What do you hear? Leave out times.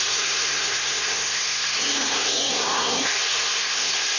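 CNC vertical machining centre cutting an aluminium block: a steady hiss of coolant spray over the spindle's steady low hum.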